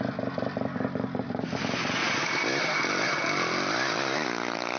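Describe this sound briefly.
Dirt bike engines running loud.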